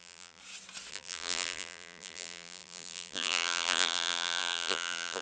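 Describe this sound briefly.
Stiff black cardstock being handled and folded on a cutting mat: soft paper rustles and small taps.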